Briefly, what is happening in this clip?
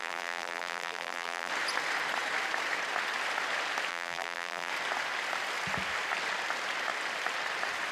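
Audience applause in a sports hall.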